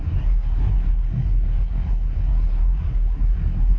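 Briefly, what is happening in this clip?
Steady, loud low rumble of a small boat's engine running under way, with the hiss of wind and water over it.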